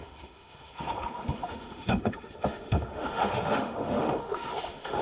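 Feet splashing through shallow water and crunching onto gravel as a plastic kayak is dragged up the bank, its hull scraping over the stones. A few sharp knocks come about two to three seconds in.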